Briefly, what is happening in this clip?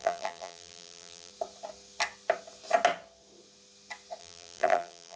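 Small irregular clicks and ticks of an insulated screwdriver working a bias trimmer potentiometer on a valve amplifier, while the output tubes' idle current is being set.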